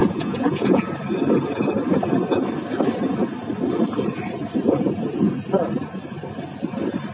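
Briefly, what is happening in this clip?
Motorcycle riding along a road: its engine running under a steady, fluttering rush of wind on the microphone.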